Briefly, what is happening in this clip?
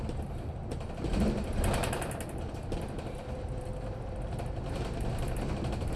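Steady low engine and road rumble heard from inside a moving city bus.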